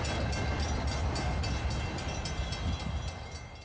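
A receding TRE commuter train's low rumble, with a level crossing bell ringing about four strokes a second over it; both fade away near the end.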